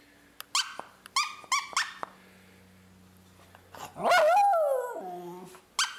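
Miniature schnauzer vocalising in play: bunches of short, high yips, and about three and a half seconds in one long howl that rises and then falls in pitch, the loudest sound.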